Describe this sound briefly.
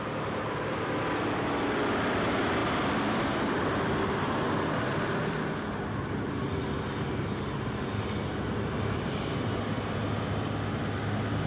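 John Deere 9330 articulated four-wheel-drive tractor's six-cylinder diesel running under load as it pulls a seven-shank subsoiler through the ground.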